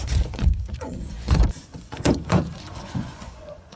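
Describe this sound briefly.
Handling sounds of camp gear: scattered metal clinks, knocks and rustles, ending with a stainless steel cup being set onto a portable butane camp stove.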